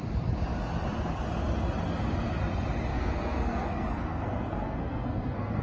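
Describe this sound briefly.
Steady road traffic noise, an even low rumble with no distinct events.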